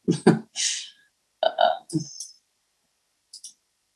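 A person's short, breathy laugh in a few quick bursts, then two faint clicks near the end.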